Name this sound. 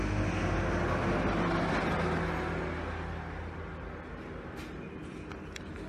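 road traffic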